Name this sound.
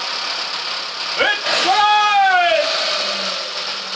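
car engine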